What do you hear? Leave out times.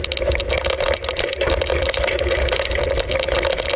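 Continuous rattling and jolting of a hardtail mountain bike and its handlebar-mounted action camera riding rough dirt singletrack, with tyres on dirt and stones and wind rumbling on the microphone.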